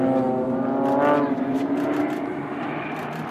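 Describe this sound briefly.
Four propeller-driven aerobatic planes flying in close formation, their piston engines droning together as several steady tones.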